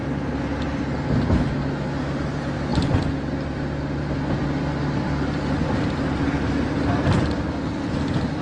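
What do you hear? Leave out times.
Engine hum and road noise inside a moving vehicle at highway speed.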